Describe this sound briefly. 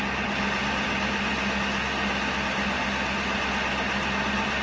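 A Fisher XLS snowplow's electric-hydraulic pump runs with a steady whine as the blade is angled and its wings are moved, over the truck's engine idling. The sound shifts briefly a few times as the blade moves.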